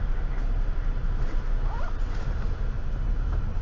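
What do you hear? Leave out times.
Inside the upper deck of a moving London double-decker bus: the engine and road noise make a steady low rumble, with a few sharp clicks and knocks from the bodywork.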